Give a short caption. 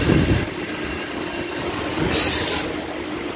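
CNC lathe chamfering the edges of a helical groove on a large metal part.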